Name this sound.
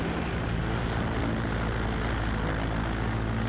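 airplane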